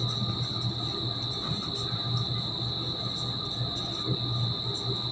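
Crickets trilling steadily at one high pitch, with faint scratches of a marker pen writing on paper.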